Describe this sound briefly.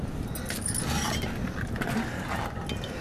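Steel ladle knocking against stainless-steel bowls and a metal pot as curry is served, giving a few sharp metallic clinks.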